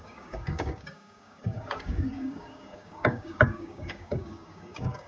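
Computer keyboard being typed on: about ten irregular key clicks and knocks as code is entered.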